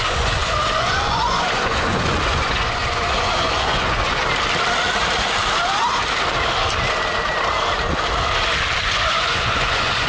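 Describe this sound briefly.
Sur-Ron electric dirt bike being ridden: the motor's whine rises and falls with the throttle again and again over a heavy, uneven rumble.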